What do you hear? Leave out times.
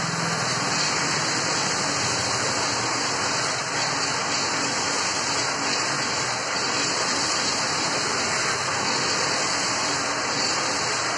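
The engine-driven winch of a tripod piling rig runs steadily. Its drone changes little while the drop hammer casing is worked.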